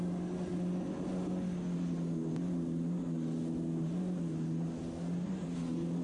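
Jet ski engine running steadily at cruising speed, a steady droning note that wavers slightly in pitch, over the rush of spray along the hull.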